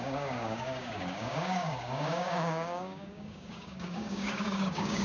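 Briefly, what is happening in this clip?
Rally cars' turbocharged four-cylinder engines revving hard through hairpin bends, one car after another: the pitch climbs steeply through the gears and falls away on braking, again and again.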